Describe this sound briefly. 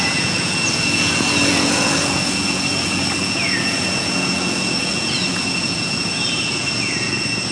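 Steady outdoor background: a low rumble like a distant engine, under a steady high-pitched tone.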